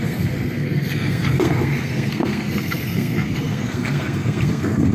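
Steady low rumble of a running engine, with wind on the microphone and two sharp knocks about one and a half and two and a half seconds in.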